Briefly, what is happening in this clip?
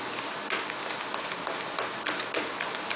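Small metal spoon clicking and scraping against a clear plastic dish while mixing blush powder into gel: irregular light clicks.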